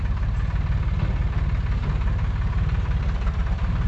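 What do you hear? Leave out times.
Hattat 4x4 tractor's diesel engine running steadily, growing gradually louder through the stretch.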